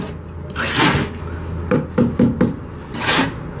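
Steel mason's trowel scraping cement glue against a ceramic building block in short rasping strokes, with a quick run of several strokes about two seconds in.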